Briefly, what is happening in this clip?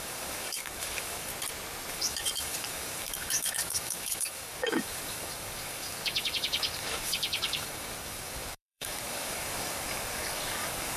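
Scattered light clicks and taps of dishes and utensils being handled on a mat.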